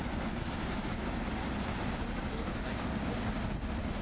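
Sakurajima car ferry's engines running with a steady low drone over the rush of water churned up by the propellers.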